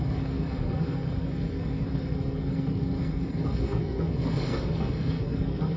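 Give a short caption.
Steady low rumble from the furnace under pans of boiling sugar syrup.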